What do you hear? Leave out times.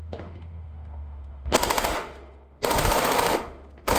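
Three bursts of fully automatic gunfire from a gun concealed in a briefcase, fired from the hip.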